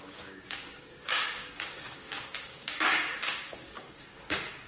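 A few sharp taps and knocks, roughly a second and a half apart, with fainter ticks between: hands patting and handling ropes of bread dough on a kitchen benchtop.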